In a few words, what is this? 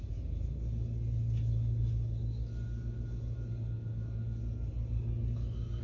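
machine hum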